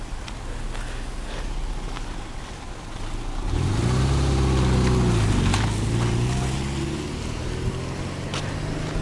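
A car's engine drawing near: its note rises about three and a half seconds in, falls back as the car slows, then runs on at a low, steady pitch as it rolls up and stops.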